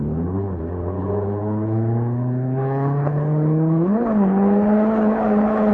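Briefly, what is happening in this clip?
Toyota AE86 Sprinter Trueno's 4A-GE twin-cam four-cylinder heard from inside the cabin.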